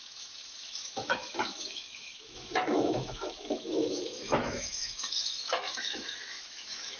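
Salmon fillets sizzling in a frying pan, a steady hiss that brightens in the last couple of seconds as the fillets are worked with a spatula. Kitchen utensils clatter in the middle, with a sharp knock about four seconds in.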